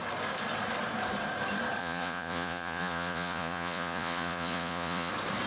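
Commercial planetary mixers running at high speed (third gear): a steady motor and gearbox running noise with a thin, steady high whine.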